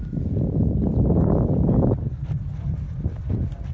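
A horse trotting in hand on grass, its hoof falls soft and irregular, under a loud rushing noise that swells in and cuts off sharply about two seconds in.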